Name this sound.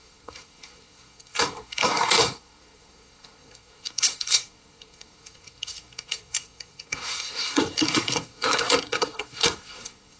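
Lego bricks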